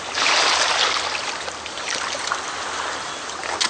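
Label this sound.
river water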